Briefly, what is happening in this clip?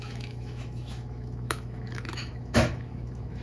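Cat chewing and crunching dry kibble from a ceramic dish in small faint clicks, over a steady low hum.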